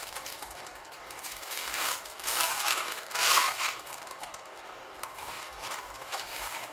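Plastic backing sheet of a thawed puff pastry sheet crinkling and rustling as the pastry is peeled off it and folded over. The rustling is loudest from about two and a half to four seconds in.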